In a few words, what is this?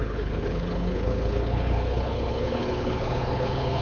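truck engine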